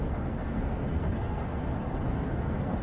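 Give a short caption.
Steady low road and engine noise inside a moving car.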